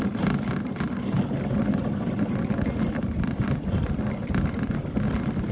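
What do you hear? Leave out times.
Dog sled moving along a packed snow trail behind a running team of four dogs: a steady rushing scrape of the runners over snow, with many small knocks and footfalls.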